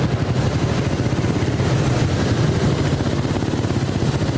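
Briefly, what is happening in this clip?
Motor scooter's engine running at low speed, a steady low rumble close to the microphone.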